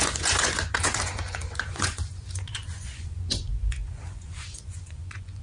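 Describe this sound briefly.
Small plastic clicks and taps of Lego minifigure parts and their packaging being handled.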